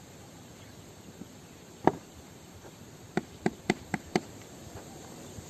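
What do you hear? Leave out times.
Sharp clicks over a faint steady outdoor hiss.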